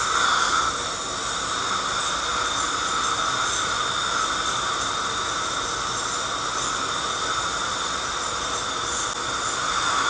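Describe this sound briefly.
Ultrasonic dental scaler running against heavy tartar on the teeth: a steady high-pitched whine over a constant hiss.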